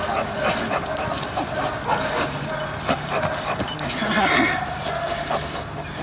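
Young German Shepherd whimpering faintly twice, about two and four and a half seconds in, while it tugs on a tug toy, with a few faint clicks scattered through.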